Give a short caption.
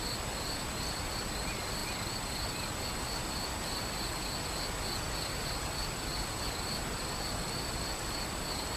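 Shallow river running over stones, a steady even rush of water. A continuous high, fast-pulsing chirping and a thin steady high tone run over it, with a few faint short chirps.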